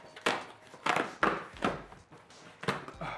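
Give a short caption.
A cardboard shipping box being opened.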